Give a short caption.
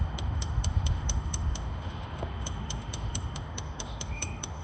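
Insect chirping outdoors.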